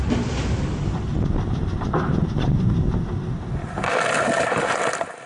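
Wind buffeting the microphone and the sea rushing past a Volvo Ocean 65 racing yacht driving hard through heavy seas, with occasional knocks. About three and a half seconds in, a wave breaks over the deck and spray hits with a loud rush, which stops suddenly about a second later.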